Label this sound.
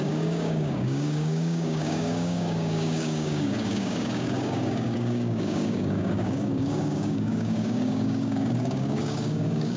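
car engine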